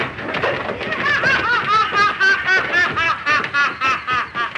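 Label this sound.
laughter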